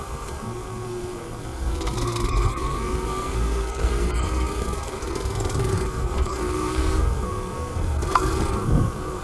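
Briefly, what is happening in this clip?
Yamaha DT125LC's liquid-cooled 125 cc two-stroke single engine running under way, its pitch rising and falling as the throttle is opened and closed, over a steady low rumble.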